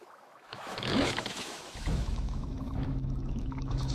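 A splash about a second in as a body plunges into water, followed by a muffled underwater rumble with steady low tones.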